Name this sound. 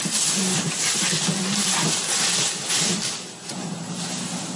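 yelling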